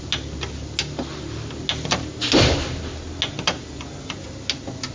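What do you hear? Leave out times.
Plastic buttons on a printer's control panel clicking as a finger presses the arrow and OK keys to type in a Wi-Fi network key, one sharp click after another at uneven spacing.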